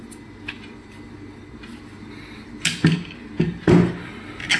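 Microscope parts being handled and set down on a desk: a few faint ticks, then four sharp knocks and clatters in the last two seconds, the loudest about four seconds in.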